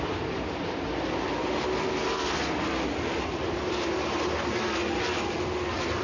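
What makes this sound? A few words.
race car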